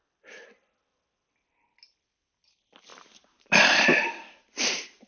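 A man coughs twice: a harsh, longer cough about four seconds in and a short one right after.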